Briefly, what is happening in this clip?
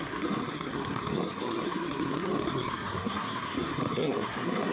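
Kubota M6040SU farm tractor's diesel engine running under load as it pulls a disc harrow through the soil, a continuous, uneven engine noise.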